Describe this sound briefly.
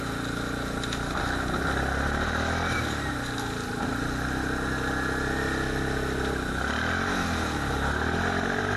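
ATV engine running at low speed as the quad is ridden slowly, with about six brief louder bursts.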